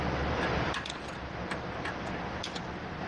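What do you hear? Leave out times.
An engine or motor running with a steady low hum, with a few sharp metallic clicks and taps as a wrench works the brake master cylinder's line fittings.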